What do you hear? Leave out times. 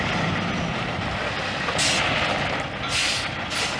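Caterpillar C15 twin-turbo inline-six diesel of a 2005 Kenworth W900 semi running steadily.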